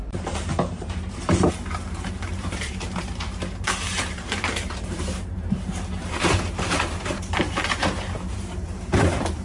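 Cardboard packaging being handled and sorted: boxes and flattened cartons rustling, scraping and knocking together, with a few louder knocks about 1.5, 3.5 and 9 seconds in.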